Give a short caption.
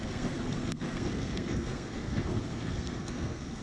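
Steady rushing noise of a dog sled running over packed snow, the runners hissing and rumbling, mixed with wind buffeting the microphone.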